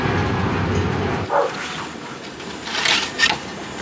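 Low steady rumble of a moving bus's interior that cuts off about one and a half seconds in. It is followed by a short call and two sharp crackling rustles near the end, the second the loudest.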